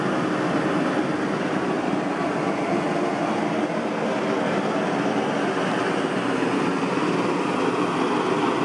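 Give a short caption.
Three Primus model 632 brass blowtorches burning together at full flame, their pressurised burners giving a steady, unbroken rushing noise.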